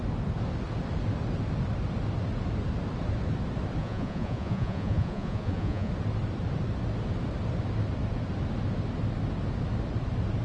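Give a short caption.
Waterfall pouring into its plunge pool: a steady roar of falling water.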